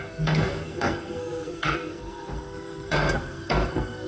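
Wooden spoon knocking and scraping against a metal frying pan while stirring, about seven sharp knocks at uneven intervals.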